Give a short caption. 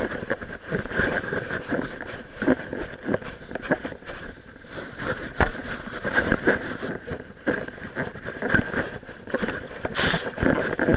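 Rubbing, scraping and knocking of an action camera strapped under a dog's chin as the dog moves about.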